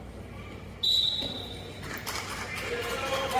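A referee's whistle blows once, a short shrill steady note about half a second in, the signal to start the wrestling from the referee's position. Spectators' voices and shouting then build up.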